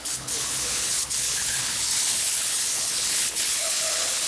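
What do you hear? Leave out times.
Compressed-air paint spray gun with a gravity-feed cup, hissing steadily as it sprays a coat of paint onto a plastic car bumper, with a few very short breaks in the hiss.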